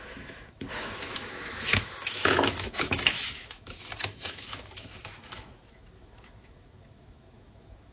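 Cardstock being scored with a stylus along a ruler, then folded and creased by hand: scraping strokes, crisp paper rustling and clicks, which stop about five and a half seconds in.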